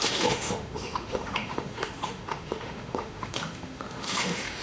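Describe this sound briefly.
Close-miked eating.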